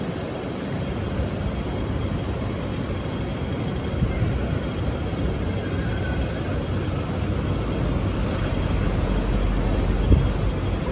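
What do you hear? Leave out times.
City street traffic: a steady hum of passing vehicles.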